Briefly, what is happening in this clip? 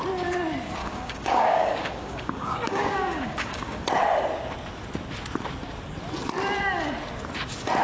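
Tennis rally on a clay court.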